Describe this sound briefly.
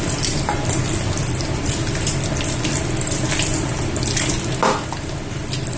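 Kitchen handling sounds as marinade ingredients are added and mixed: light clicks and taps of utensils and containers.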